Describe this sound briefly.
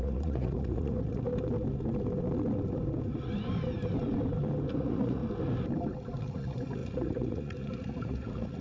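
Boat engine running steadily, a loud low rumble with a wavering drone.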